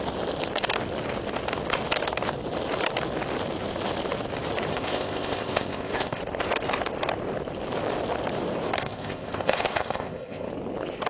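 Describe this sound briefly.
Downhill mountain bike ridden fast over dirt and rock: a steady rush of wind and tyre noise on the camera microphone, with frequent sharp rattles and knocks from the bike hitting bumps and stones.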